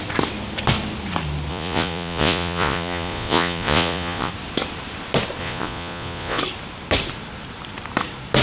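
Tennis ball being hit with a racket against a barn wall and bouncing on the pavement: about a dozen sharp knocks, often in pairs about half a second apart, with footsteps scuffing on the pavement between them.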